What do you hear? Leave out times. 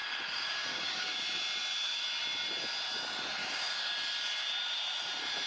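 Boeing 737-200 jet engines running loud and close as the airliner taxis: a steady jet roar with a piercing high whine.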